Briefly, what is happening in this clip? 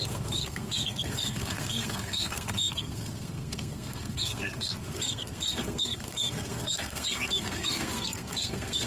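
A brood of newly hatched ducklings peeping.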